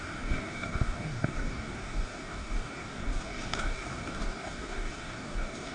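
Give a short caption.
Shallow mountain stream running steadily over stones, close by, with a few short, sharp clicks and knocks scattered through it.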